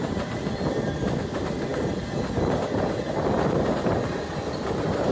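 Freight cars rolling past: a steady rumble of steel wheels on the rails, with rapid clicking as the wheels cross rail joints.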